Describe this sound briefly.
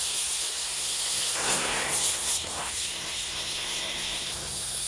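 Oxy-fuel cutting torch hissing steadily as it burns holes through a steel bunk upright.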